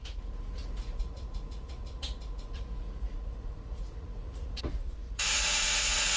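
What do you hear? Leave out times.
A boat engine running with a steady deep rumble.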